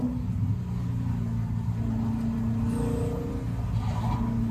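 V8 engine of a homemade Ford GT40 replica running hard at track speed, heard from inside the cabin. A steady engine note over heavy low rumble, with small dips and rises as the driver works the throttle.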